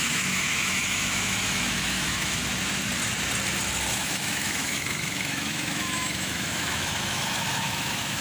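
Passing street traffic: a light box truck's engine and motorcycles going by, a steady engine hum over road noise.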